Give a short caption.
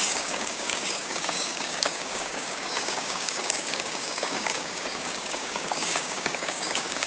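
Rain falling and dripping on the leaves of rainforest undergrowth: a steady patter with many scattered drip ticks, over a steady high-pitched drone.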